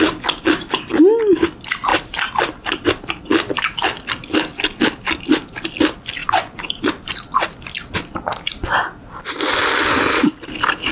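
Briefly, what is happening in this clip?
Close-miked eating of instant ramyun: steady chewing with many quick wet mouth clicks and crunches.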